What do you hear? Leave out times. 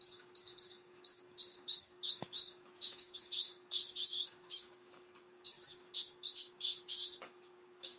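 Young Gouldian finches begging to be fed: long runs of rapid, high-pitched chirps, broken by short pauses.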